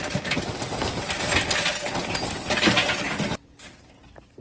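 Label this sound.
charcoal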